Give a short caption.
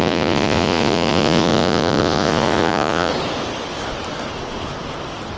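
Surf breaking on a shingle beach.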